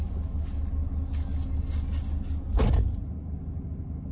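Car engine idling, heard from inside the cabin as a steady low rumble, with the passenger door slamming shut once, loudly, just under three seconds in.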